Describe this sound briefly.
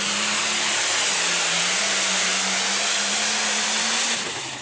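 Turbocharged diesel pulling tractors at full throttle on a pull, two passes cut together.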